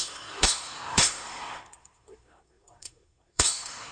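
Handgun shots in two quick strings of three, about half a second apart, with a pause of about two seconds between the strings; each shot is followed by the ring of a struck steel target.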